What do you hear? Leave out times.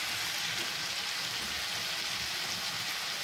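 Onions, tomatoes and peas sizzling in oil in an iron kadhai.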